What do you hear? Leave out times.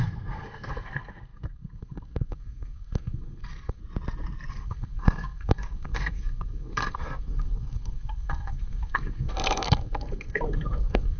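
Water gurgling and sloshing, with many sharp clicks and knocks scattered through it over a steady low rumble.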